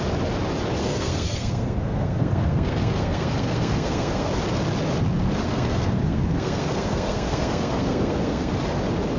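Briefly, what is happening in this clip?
Airflow of a hang glider in flight rushing over a wing-mounted camera's microphone: loud, steady wind noise with slight gusty swells.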